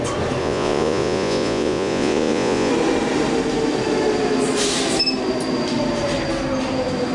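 Stockholm metro train slowing into the platform: its motor whine falls steadily in pitch over the rumble of the wheels, with a brief hiss about four and a half seconds in.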